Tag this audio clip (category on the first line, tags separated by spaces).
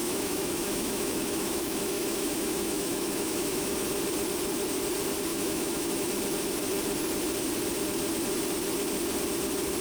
Soundscapes > Nature
phenological-recording weather-data field-recording Dendrophone natural-soundscape artistic-intervention raspberry-pi data-to-sound sound-installation alice-holt-forest soundscape nature modified-soundscape